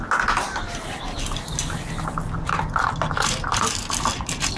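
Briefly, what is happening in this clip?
Seven-week-old chocolate Labrador Retriever puppies eating dry kibble from a large stainless steel bowl: many irregular crunches and clicks as they chew and nose through the food.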